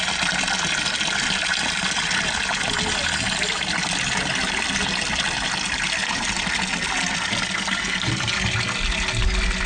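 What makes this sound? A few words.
water spout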